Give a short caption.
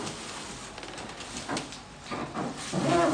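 A microwave oven being pulled out of its cardboard box: cardboard and packing foam scraping and rustling.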